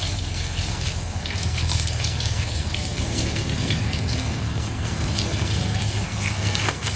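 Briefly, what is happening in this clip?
Water from a garden hose spraying onto a horse's wet coat and splattering onto the ground, a constant patter of drops.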